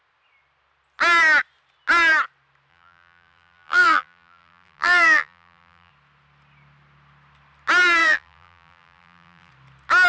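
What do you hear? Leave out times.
American crow fledgling begging.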